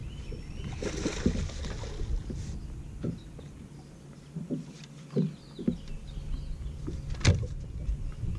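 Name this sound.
wind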